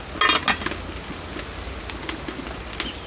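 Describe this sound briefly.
Water poured from a plastic scoop into an aluminium cooking pot.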